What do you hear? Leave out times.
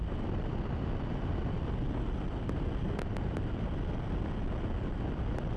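A steady rush of wind over the microphone, mixed with the single-cylinder engine of a Honda PCX 160 scooter held at full throttle at its top speed of about 113 km/h. A few light clicks sound through it.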